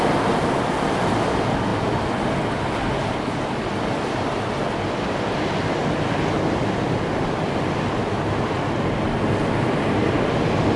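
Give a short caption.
Ocean surf: a steady rushing of breaking waves that swells and eases slowly.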